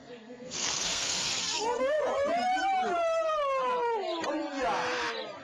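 Amateur solid rocket motor launching: a sudden loud hiss starts about half a second in and lasts about a second. Then a person's long whoop rises and falls in pitch over about three seconds, with another short burst of hiss near the end.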